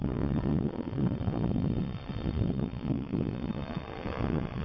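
Strong wind buffeting the microphone in gusts, over the running rotor and motor of a radio-controlled model helicopter as it comes down to land.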